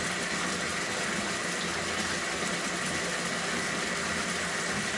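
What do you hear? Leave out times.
Steady hum of a water pump with water running, as from an aquaponics system's circulation, with a faint steady high tone over it.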